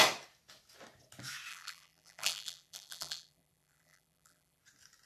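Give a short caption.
Paper cupcake liners crinkling and rustling in small hands as they are peeled apart from a stack, in short scattered bursts, with a few light ticks later on.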